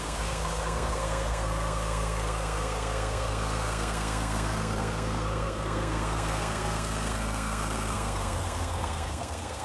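Murray 14 hp riding lawn tractor's engine running steadily; about two-thirds of the way through, its note falls to a lower, rougher running as the engine is throttled back.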